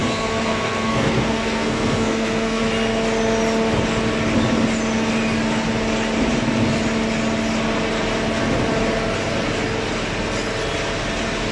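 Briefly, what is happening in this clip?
Hydraulic cardboard baler and its belt feed conveyor running: a steady machine hum with a constant whine over a hiss.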